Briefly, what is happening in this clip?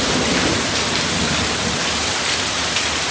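Rain falling steadily on a calm lake surface, a continuous patter of drops on water. A few low rumbles swell up and fade.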